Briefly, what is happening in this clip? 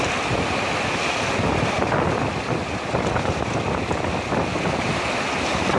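Muddy floodwater of a river in spate rushing steadily across its whole channel, with wind buffeting the microphone.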